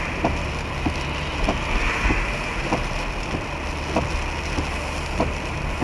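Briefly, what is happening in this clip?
Heavy rain striking a moving car, heard from inside the cabin: a steady hiss of rain and tyres on the wet road over a low engine hum, with many small scattered ticks of drops hitting the roof and windshield.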